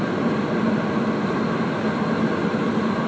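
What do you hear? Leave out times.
Steady rushing of a truck's heater blower fan running on high, with the engine's low running hum beneath it, heard inside the cab.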